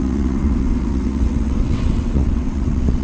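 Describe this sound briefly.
Motor vehicle engines idling: a steady low hum holding several fixed pitches over a rumble, with a few short knocks now and then.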